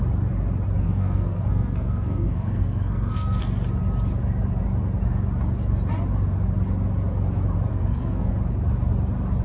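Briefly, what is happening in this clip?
Steady high-pitched drone of forest insects over a constant low hum.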